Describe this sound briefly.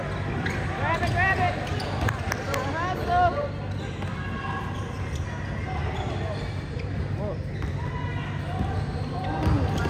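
Basketball being dribbled and bounced on a hardwood gym floor during live play, mixed with players and spectators calling out in a large, echoing gym, over a steady low hum.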